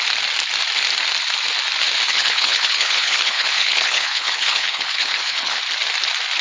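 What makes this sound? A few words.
rain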